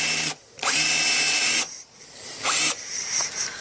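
Bosch cordless drill spinning a countersink bit in reverse against fiberglass to clean up a drilled screw hole. It runs in three spurts: one that stops about half a second in, a second of about a second, and a short burst near three seconds in. Each spurt starts with a brief rising whine.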